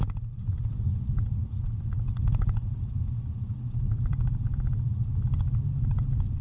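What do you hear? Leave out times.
Car driving on a paved road, heard from inside the cabin: a steady low rumble of engine and tyres, with occasional sharp knocks and rattles.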